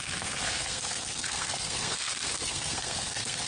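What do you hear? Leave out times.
Shallow forest stream trickling and splashing steadily.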